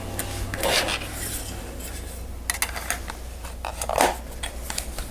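Handling noise from a Leica M3 camera body being turned over in the hands: faint rubbing and small clicks of fingers and metal, with one sharp click about four seconds in.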